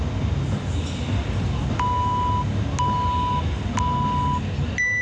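Workout countdown timer beeping the start of a timed workout: three short beeps a second apart, then one longer, higher-pitched go beep. A steady low rumble runs underneath.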